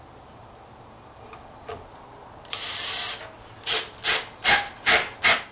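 Cordless impact driver driving pocket-hole screws into the wooden frame: one run of about half a second, then five short, loud bursts about a third of a second apart.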